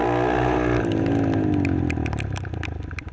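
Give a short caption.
Small 125 cc single-cylinder motorcycle engine at high revs under throttle.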